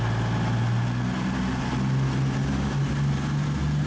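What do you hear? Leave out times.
Diesel train engine running loud and steady.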